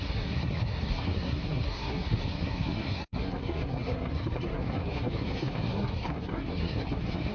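Moving passenger train running at speed, heard as a loud steady rush of wheel and track noise with heavy wind buffeting the microphone. The sound cuts out for a split second about three and a half seconds in.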